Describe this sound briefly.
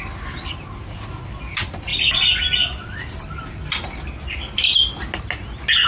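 White-rumped shama in a bamboo cage giving short chirps and brief rising whistled calls, mixed with sharp clicks and taps as it hops about the cage.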